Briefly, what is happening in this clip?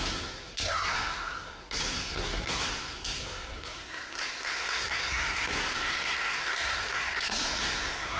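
Kendo bout: sharp knocks of bamboo shinai strikes and stamping footwork on the wooden floor, with the fencers' kiai shouts.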